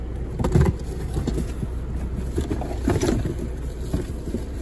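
Low steady rumble inside a car's cabin, with brief knocks and rustles from handling about a second in and again about three seconds in.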